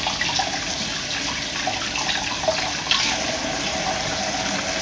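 Tap water running steadily into a washbasin, with a faint click about three seconds in.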